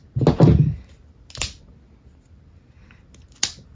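CRKT Provoke karambit folding knives being worked open and shut: a handful of separate sharp metallic clicks and snaps as the blades swing out and lock, with the loudest snap near the end.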